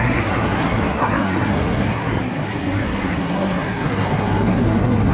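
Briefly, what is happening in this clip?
Road traffic noise: a steady hum of passing cars.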